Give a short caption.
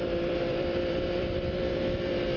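Triumph Daytona 675's three-cylinder engine pulling up a winding mountain road, heard over a steady rush of wind.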